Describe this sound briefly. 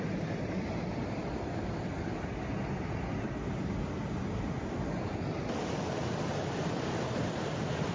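A rocky hill stream rushing over stones.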